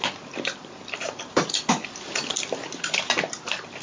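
Chewing tropical jelly beans, heard as quiet, irregular short mouth clicks.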